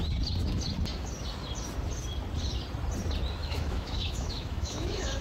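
Small birds chirping over and over, short high chirps, over a steady low outdoor rumble.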